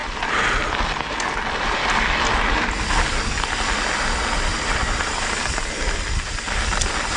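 Wind rushing over the microphone with mountain-bike tyres rolling on a dirt trail, a steady low rumble and hiss, while the rider builds speed.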